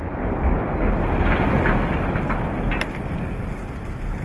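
Deep rumbling just after a dynamite blast as a 145-foot, 700-ton reactor exhaust stack topples, with a sharp crack about three seconds in.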